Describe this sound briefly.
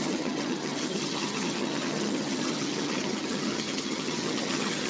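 Diesel freight locomotive horn: a short blast.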